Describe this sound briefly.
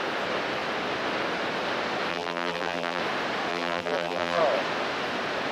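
Steady rush of the Umpqua River flowing close by.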